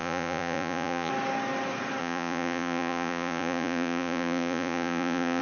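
Steady electrical hum with several held tones over a fan-like hiss, from powered machinery and cooling fans; a low hum grows stronger about one and a half seconds in.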